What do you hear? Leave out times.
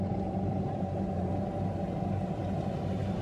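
Heavy farm machine's engine running steadily: a low, even hum with a steady whine above it.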